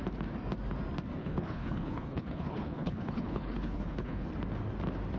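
Aerial fireworks going off in quick succession: a continuous deep rumble of explosions with sharp cracks about twice a second.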